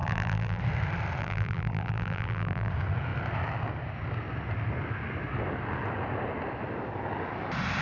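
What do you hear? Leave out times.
F/A-18C Hornet's twin General Electric F404 afterburning turbofans at full afterburner on a take-off run, a loud continuous jet roar with a deep rumble.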